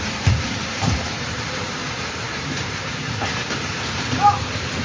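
Battery-powered Plarail toy bullet train running steadily along its plastic track, with two soft knocks about half a second and a second in.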